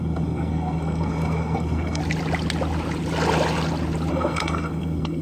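Steady low motor-like hum, with small clicks and one sharp click a little over four seconds in, as a kitchen knife works a fishing hook out of a small eel's mouth.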